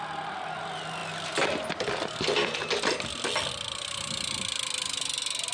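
BMX bike dropped in a bail, clattering several times against the asphalt. After that its rear hub ratchet ticks rapidly and steadily as the wheel spins free.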